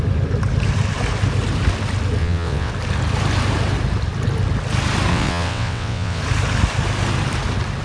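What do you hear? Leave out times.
Small river waves lapping at the shore in repeated washes, under a steady low rumble of wind on the microphone.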